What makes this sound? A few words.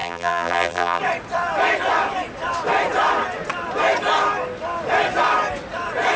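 team chant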